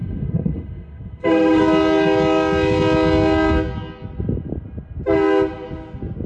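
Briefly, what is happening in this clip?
Union Pacific SD70M locomotive's multi-chime air horn sounding a grade-crossing signal as it approaches the crossing. It gives a long blast, a short one.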